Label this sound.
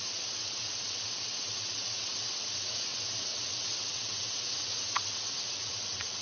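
hiss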